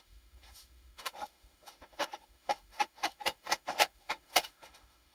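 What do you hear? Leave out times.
Small screwdriver turning screws out of a mixer's metal case: faint clicking and scraping that comes in runs of rapid ticks, with a few sharper single knocks as the case is handled.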